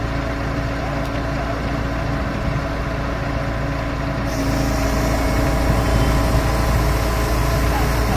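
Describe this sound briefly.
Truck-mounted crane's diesel engine running steadily while it lowers a load, with several bursts of hissing air.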